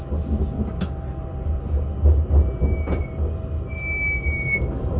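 Railway train rolling slowly over the track with a steady low rumble, its wheels giving several short, high squeals.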